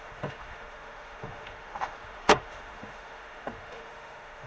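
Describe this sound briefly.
Scattered knocks and thumps of timber being handled on a wooden boat roof.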